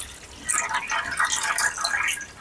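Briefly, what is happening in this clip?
Beef broth poured in a stream from a pot into a stainless-steel hot pot, splashing into the liquid below.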